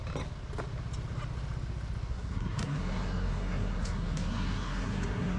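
A motor vehicle's engine running close by, with a low rumble and a few clicks at first. The engine note grows louder and steadier about three seconds in, then eases off near the end.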